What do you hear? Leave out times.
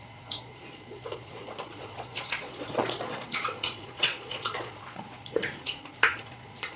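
Close-up eating sounds of a person chewing soft rice and beans porridge: irregular wet mouth clicks and smacks, with a plastic spoon now and then scraping a glass dish. A faint steady low hum runs underneath.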